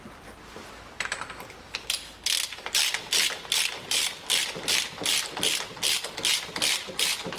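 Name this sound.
ratchet wrench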